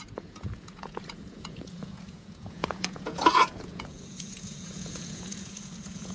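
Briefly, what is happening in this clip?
Raindrops pattering on foil and a plastic food tray: scattered light ticks.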